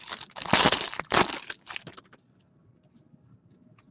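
A hockey card pack's wrapper torn open and crumpled by hand: a burst of crinkling and tearing lasting about two seconds, loudest about a second in.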